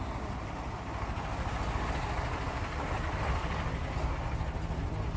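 An engine running steadily: a continuous low drone with a slight regular pulse.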